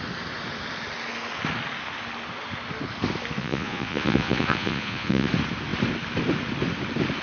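Wind blowing across a phone microphone outdoors: a steady rush at first, then rough, irregular buffeting from about three seconds in.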